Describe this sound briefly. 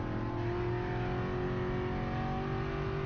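Ford F-truck's engine heard from inside the cab, running steadily at low revs.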